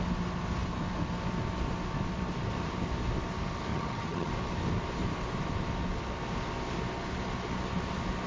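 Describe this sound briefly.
Jon boat's outboard motor running steadily under way, with water churning in the wake and some wind noise.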